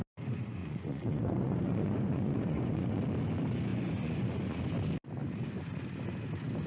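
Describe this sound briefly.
Loud wind buffeting the microphone on a moving motorcycle, a steady rumbling noise broken by a few abrupt cuts.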